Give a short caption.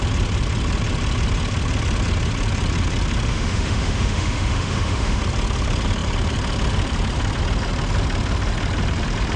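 Engines of vintage farm tractors, a blue Ford and red Massey Fergusons among them, running steadily as they drive past one after another in a procession.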